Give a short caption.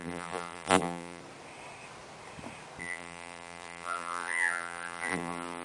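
LG microwave oven.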